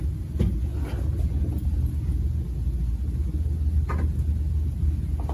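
Steady low rumble of room background noise, with a few faint taps and knocks scattered through it.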